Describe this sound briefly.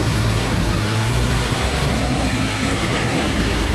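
Articulated city bus engine running close by.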